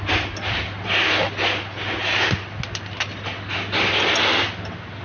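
Handling noise from fitting a small bolt into the hole of a square steel tube: scraping and rubbing in short bursts with a few small sharp clicks, over a steady low hum.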